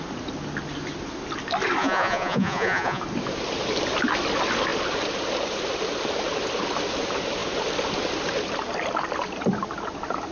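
Water splashing and dripping from a canoe paddle as a canoe is paddled, irregular splashes over a steady wash of water.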